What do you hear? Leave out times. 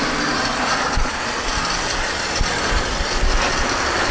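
HO scale model train running on the layout: a decades-old locomotive's motor runs steadily as it pulls a string of cars, with the wheels rattling and clicking on the track.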